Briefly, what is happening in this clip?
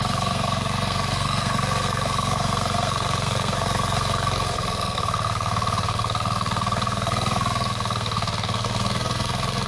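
An 11 hp rear-rotary power weeder running under load as its rotary tines till dry soil. The engine runs steadily, and its note drops and recovers a few times.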